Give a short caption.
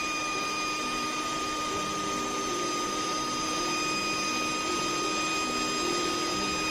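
Electric air mattress pump running steadily as a vacuum blower: a constant high whine over a rushing hiss of air.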